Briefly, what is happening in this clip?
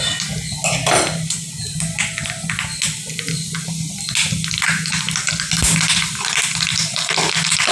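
Mustard and cumin seeds sizzling and spluttering in hot oil in an iron kadai for a tempering, with scattered pops and crackles and a spoon scraping as they are stirred.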